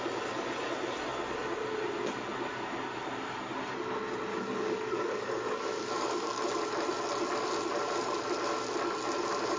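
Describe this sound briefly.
Stone melanger running: grooved stone rollers turning in a rotating steel drum of liquid chocolate, grinding and refining cocoa nibs into chocolate. A steady mechanical grinding noise.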